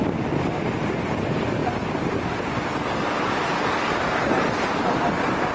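Wind buffeting a camcorder's built-in microphone: a steady rumbling rush.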